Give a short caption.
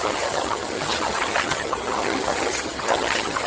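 Shallow stream running over stones, a steady rushing water noise.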